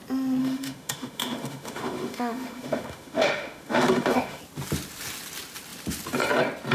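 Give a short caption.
Plastic toy parts of a Play-Doh dentist playset being handled on a wooden table: scattered clicks, knocks and rubbing as the toy head is worked and Play-Doh is pressed into it.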